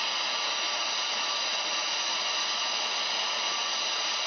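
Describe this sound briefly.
Gas torch flame hissing steadily into a ceramic melting dish while it melts silver grains, with a faint whistling tone in the hiss.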